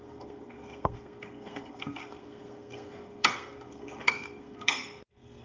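Metal spoons clinking and scraping against dinner plates as people eat, with a few sharp clinks from about three and a half seconds in, over a faint steady hum.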